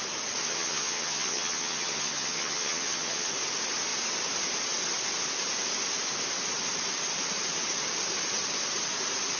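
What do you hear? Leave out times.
Stream rushing and cascading over boulders and rock ledges: a steady, unbroken hiss of moving water, brightest in its upper range.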